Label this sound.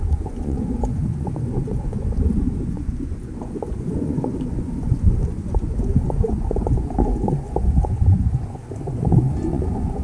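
water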